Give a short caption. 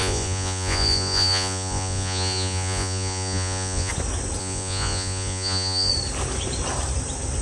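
Outdoor ambience of birds chirping and calling again and again over a steady, high insect drone, with a low rumble underneath.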